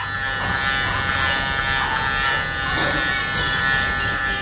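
KM-719 electric hair clipper running with a steady buzz as it cuts hair on the head.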